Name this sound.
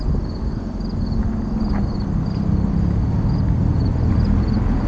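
rumble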